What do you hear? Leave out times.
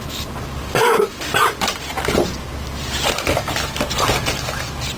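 Handling noises from gloved hands working a speed sensor out of an automatic transmission case: rustling and scattered small clicks and knocks.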